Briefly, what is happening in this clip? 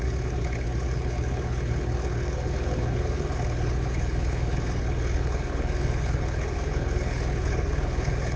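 Steady low hum with a light hiss from a switched-on keyboard and amplifier rig, before any notes are played.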